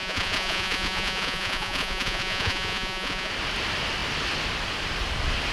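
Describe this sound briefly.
Strong wind rushing through pine trees, swelling and easing in gusts.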